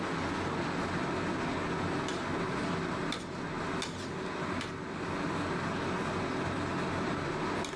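A flat metal spatula stirring thick khichuri in a metal pot, clacking sharply against the pot about three times near the middle and once or twice near the end, over a steady low hum.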